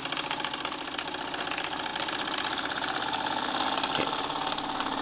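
Late-1970s Wilesco toy live-steam stationary engine running steadily under steam, with a rapid, even chuffing beat.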